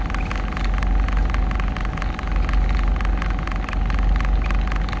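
Steady low rumble of a car heard from inside its cabin, with a faint steady hum above it.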